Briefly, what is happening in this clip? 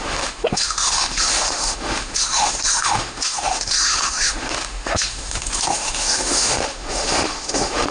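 Crushed ice being bitten and chewed, a dense run of crisp crunches with no break.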